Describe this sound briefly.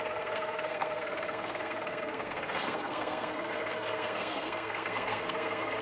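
Ferguson 2220 tractor's diesel engine running steadily, heard from inside the cab, with a few sharp clicks.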